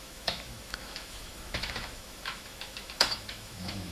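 Computer keyboard being typed on: a scattered run of faint keystrokes, with one sharper keystroke about three seconds in.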